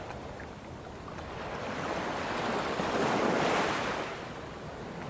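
Ocean waves: a wash of surf that swells to a peak about three and a half seconds in, then draws back.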